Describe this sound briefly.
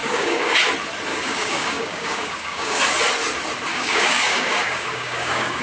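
Steady hiss of water spraying from a hose onto a car's body and the wet ground, with a few louder surges of splashing as the jet moves.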